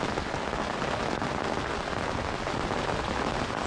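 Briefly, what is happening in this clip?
Rain falling steadily, a dense run of small drop impacts.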